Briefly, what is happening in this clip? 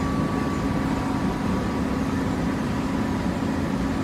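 Automatic horizontal hydraulic baler running.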